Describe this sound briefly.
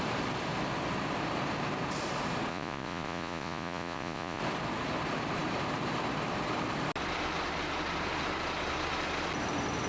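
Fire apparatus diesel engines running steadily to drive their pumps, mixed with the rush of water from hose streams.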